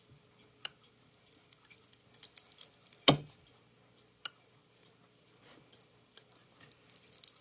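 Bars of soap being handled and set on a plastic soap-cutter base: scattered light clicks and taps, with one louder knock about three seconds in as a bar is set down.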